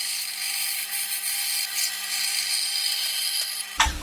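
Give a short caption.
Band saw running and cutting a pallet-wood board: a steady, high-pitched hiss of the blade through the wood.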